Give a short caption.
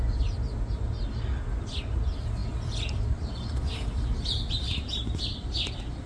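Small birds chirping in short, scattered calls, over a low steady rumble.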